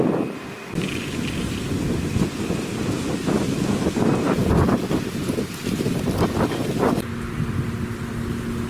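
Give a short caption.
Outdoor ambience with gusts of wind rumbling on the microphone.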